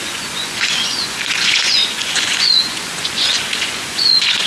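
Small birds chirping and calling in short, quick notes, over a faint steady outdoor hiss.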